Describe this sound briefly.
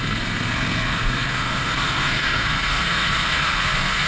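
Big adventure motorcycle's engine running as it rides a dirt trail, the revs rising and falling, heard from a camera mounted on the bike, under a steady rushing hiss.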